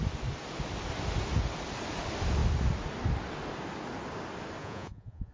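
Small waterfall rushing, with wind buffeting the microphone in low thumps. The rushing cuts off suddenly about four and a half seconds in, leaving only fainter wind on the microphone.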